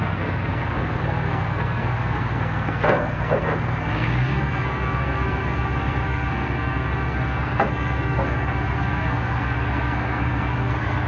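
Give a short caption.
Trench excavator working.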